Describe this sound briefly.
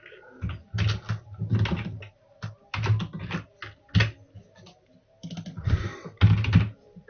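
Computer keyboard typing: irregular runs of keystrokes with short pauses between them, as a network name and password are entered.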